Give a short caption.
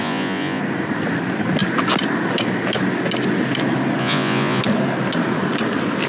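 Riding noise from a bicycle on a street: a steady low rumble of tyres and wind.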